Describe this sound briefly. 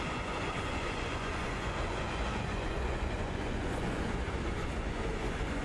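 Intermodal freight train of container and trailer wagons rolling past close by, the steady rumble of steel wheels on the rails.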